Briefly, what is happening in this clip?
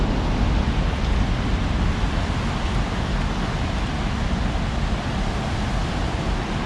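Wind buffeting the camera's microphone.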